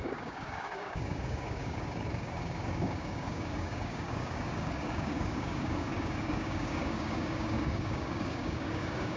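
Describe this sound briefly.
Heavy lorry diesel engines running as a laden, tarpaulin-covered Ashok Leyland lorry comes round a hairpin bend toward the microphone.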